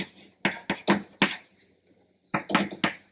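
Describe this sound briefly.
Chalk writing on a chalkboard: a quick run of short taps and scrapes as digits and plus signs are drawn.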